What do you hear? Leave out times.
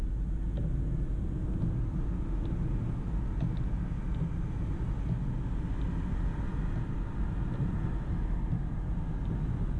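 Steady low rumble of engine and road noise inside the cabin of a 2011 Mercedes-Benz C180 CGI (W204), with its 1.8 turbocharged petrol engine, driving on a wet road. Three sharp clicks stand out, spaced through it.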